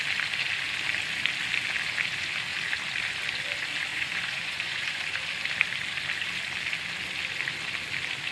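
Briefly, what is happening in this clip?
Pork liver pieces frying in hot oil in a pan: a steady sizzle dotted with many small crackles, easing off slightly as it goes.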